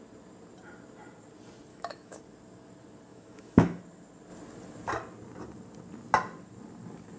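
A few sharp knocks and clatters of a glass cooking-oil bottle and a stone-coated wok: the bottle is set down on the counter and the wok is handled on a portable gas stove to spread the oil. Two light clicks come about two seconds in, the loudest knock just before the middle, and two more knocks over the next few seconds.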